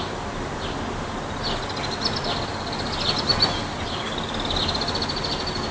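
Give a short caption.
Outdoor ambience of small birds chirping.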